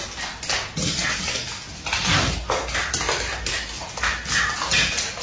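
A dog and a cat scuffling: an irregular run of short knocks and scrabbling thumps, a few a second.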